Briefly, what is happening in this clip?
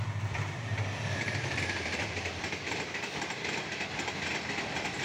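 Green Line Express passenger train passing at high speed.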